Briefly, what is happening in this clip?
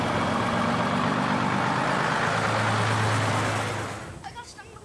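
Diesel engines of vintage AEC commercial vehicles driving past: first an AEC tractor unit pulling a trailer, growing louder as it passes.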